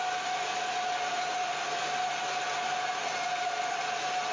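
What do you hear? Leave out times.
DoALL DC-800NC horizontal band saw cutting through a solid steel block: a steady mechanical running sound with a constant high whine as the blade works through the cut.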